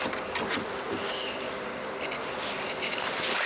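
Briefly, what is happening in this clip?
Handling noise from a handheld camera being swung about.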